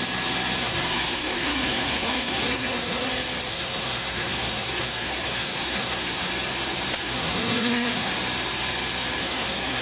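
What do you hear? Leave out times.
Hammer mill running and crushing dry straw fed into its hopper: a loud, steady machine drone with a constant hum.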